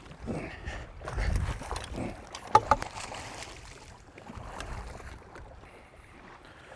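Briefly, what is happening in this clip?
A hooked largemouth bass splashing and thrashing at the surface beside a boat as it is played in and scooped into a landing net.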